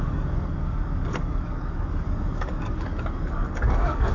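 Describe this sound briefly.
Honda B20B four-cylinder engine idling, heard from inside the car's cabin.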